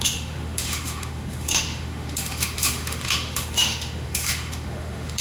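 Ice cubes dropped one after another into a highball glass: a run of about ten sharp clinks with brief glassy ringing.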